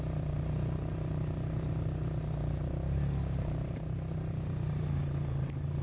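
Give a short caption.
Quad bike engine running steadily under way, its pitch shifting up and down a little now and then.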